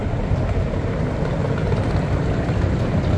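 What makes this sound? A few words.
vehicle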